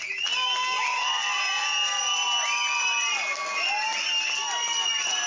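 The rock band's final chord cuts off at the very start, and the audience cheers and shouts, with many overlapping high calls.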